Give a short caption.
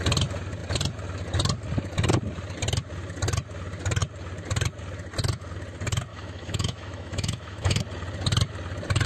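A DIY mini tractor's engine running.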